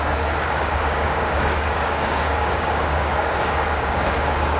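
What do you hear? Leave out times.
CFR electric locomotive with passenger coaches at a station platform, giving a steady rumble and hum with faint scattered clicks.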